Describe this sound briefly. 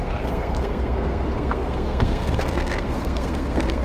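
Wind buffeting the microphone over steady harbour-side noise.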